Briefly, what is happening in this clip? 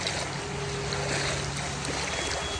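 Floodwater swishing and sloshing steadily around the legs of someone wading through it, over a faint steady low hum.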